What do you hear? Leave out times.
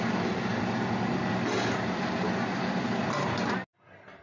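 Steady rushing noise with a low hum from a gas stove burner and Maggi noodles boiling in water in an aluminium kadai, with a few metal clinks of the pan lid and utensils.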